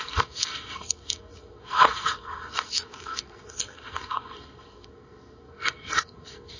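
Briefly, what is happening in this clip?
Plastic film crinkling and cardboard packaging rustling and tapping as a smartphone is wrapped and put back in its box by hand. It comes in short, scattered bursts with quiet gaps.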